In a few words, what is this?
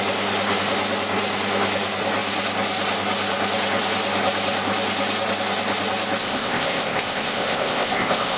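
spray gun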